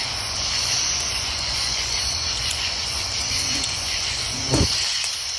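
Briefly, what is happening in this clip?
Steady night-time chorus of crickets and other insects, a high, even trilling.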